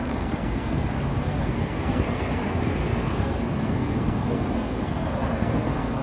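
Steady city street traffic noise, the low even rumble of passing cars.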